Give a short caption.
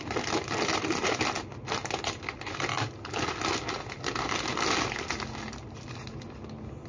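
Plastic instant-noodle packet and seasoning sachet crinkling and rustling as they are torn open and handled by hand, in irregular loud bursts.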